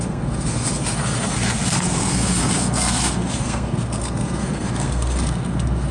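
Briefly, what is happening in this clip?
Paper instruction sheet being handled and slid along: soft rustles and crinkles.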